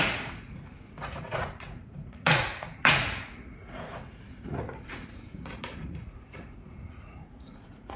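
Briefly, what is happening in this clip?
Plastic bottom cover of an Acer Predator Helios 300 laptop being pried off by hand: a run of sharp clicks and snaps as its clips let go.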